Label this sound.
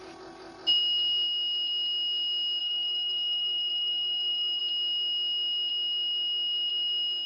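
warning buzzer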